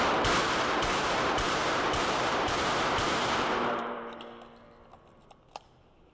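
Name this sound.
revolver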